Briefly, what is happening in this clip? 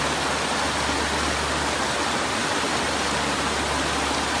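Steady rushing water of a mountain stream cascading over boulders.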